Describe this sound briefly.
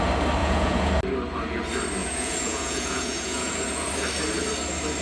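A loco-hauled passenger train with a Class 67 diesel locomotive rumbling away past the platform, with a whine that slowly falls in pitch.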